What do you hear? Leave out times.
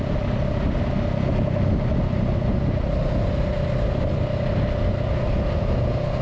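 Honda Rebel 500's parallel-twin engine running at steady cruising speed, heard from the saddle with wind and road noise.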